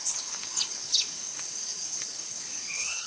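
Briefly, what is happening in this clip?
Dusk countryside ambience: a steady high-pitched insect drone.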